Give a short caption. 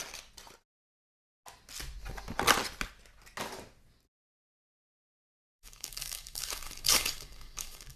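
Foil trading-card pack wrappers being torn open and crinkled, with cards shuffled and handled, in crackly bursts with sharp clicks.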